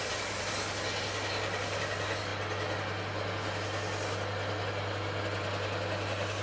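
Electric scroll saw running with a steady low hum while cutting small pieces of bamboo.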